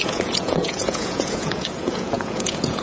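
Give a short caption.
Close-miked eating sounds: sucking and slurping marrow out of a cooked beef bone.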